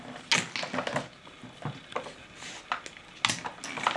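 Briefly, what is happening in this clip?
A dog working a plastic Nina Ottosson treat puzzle with its nose and paws: irregular clicking and clattering of the plastic covers and bone-shaped plugs as they are shoved and knocked out onto a wooden floor.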